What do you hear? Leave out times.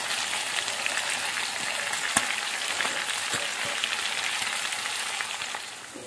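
Chunks of meat and freshly added sliced onion frying in fat in a cast-iron skillet.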